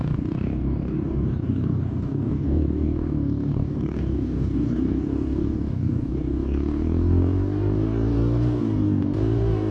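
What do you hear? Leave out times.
Dirt bike engine under the rider, running along a gravel trail.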